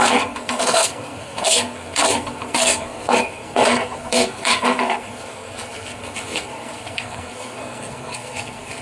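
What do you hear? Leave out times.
A long slotted metal spoon scraping and knocking against a non-stick kadai while stirring coconut and condensed milk.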